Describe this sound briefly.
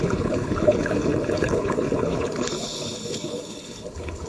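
Underwater scuba breathing through a regulator.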